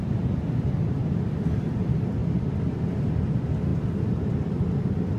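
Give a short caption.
Steady, low-pitched cabin noise of a Boeing 787-8 in cruise flight: airflow and engine noise heard from a passenger seat, even and unbroken.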